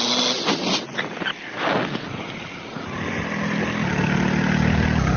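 Motorcycle running while riding over a rough, rutted dirt road, with wind noise on the microphone and several knocks from bumps in the first half; the engine grows louder over the last two seconds.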